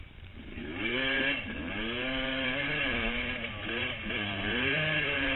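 Yamaha motocross bike's engine heard from the rider's helmet, quiet at first, then revving up hard about a second in. It keeps rising and falling in pitch as the throttle is worked.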